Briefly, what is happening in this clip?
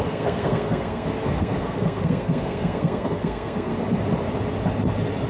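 Passenger train running along the track, heard from an open coach doorway: a steady rumble with the wheels clattering on the rails, and wind buffeting the microphone.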